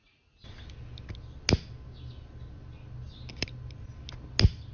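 Dry wood-shaving tinder being lit and catching fire: a steady rush of flame with several sharp crackles and pops, the loudest near the middle and just before the end.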